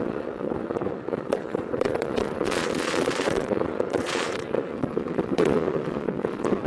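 Fireworks exploding: scattered sharp bangs and pops at irregular intervals, with two stretches of hissing crackle a little past the middle.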